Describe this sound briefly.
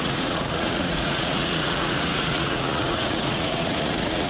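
Sodi rental race karts' engines running hard as the karts lap the circuit, one engine note after another coming and going as they pass and corner.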